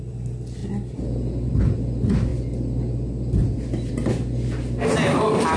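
Kitchen knife cutting through raw sweet potatoes on a plastic cutting board: a handful of irregular knocks as the blade hits the board, over a low steady hum. Near the end it gives way to busier background sound with a voice.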